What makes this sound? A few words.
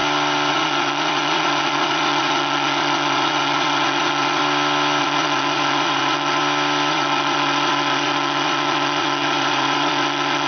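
air compressor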